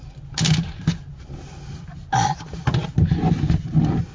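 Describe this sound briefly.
Cordless drill/driver fastening the brackets that anchor a galley cabinet to the van floor.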